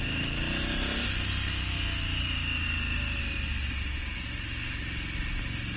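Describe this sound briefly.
Triumph Street Scrambler 900's water-cooled parallel-twin engine running through a Vance & Hines slip-on silencer as the bike is ridden on the road.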